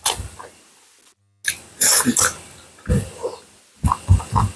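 Close-up eating sounds: chewing and mouth noises in short, irregular bursts, loudest about two seconds in.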